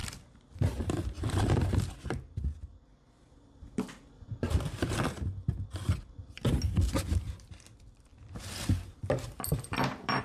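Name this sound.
plastic packaging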